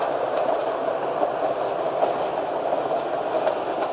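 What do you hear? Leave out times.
Passenger train cars rolling steadily along the track: a continuous rumble and rattle with faint wheel clicks.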